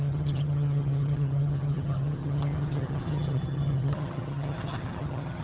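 A vehicle engine idling with a steady low hum, which cuts off suddenly about three and a half seconds in, leaving a low traffic rumble.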